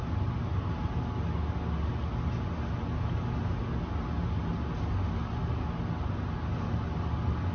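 Ride noise inside a high-speed Westinghouse traction elevator car, modernized by Schindler, travelling down the hoistway: a steady low rumble.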